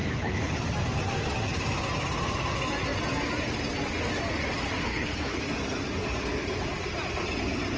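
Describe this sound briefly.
Outdoor walking ambience: indistinct voices of people passing by over a steady low rumble, with footsteps on pavement.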